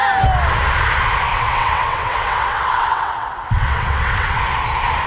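A group of people cheering, with a shout trailing down in pitch at the start. Then comes a loud, rough roar of cheering mixed with heavy low rumble from a handheld camera's microphone being moved about. The rumble cuts out briefly just before three and a half seconds in and comes back suddenly.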